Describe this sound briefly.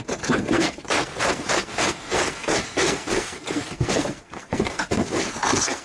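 Plastering trowels scraping and slapping cement mortar onto a concrete ceiling and wall: an irregular run of sharp clicks, knocks and scrapes.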